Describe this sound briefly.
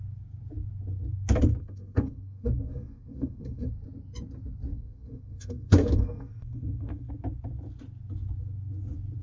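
Irregular knocks, clicks and scrapes as a fuel sender is worked loose and lifted out of its opening in a boat's fuel tank.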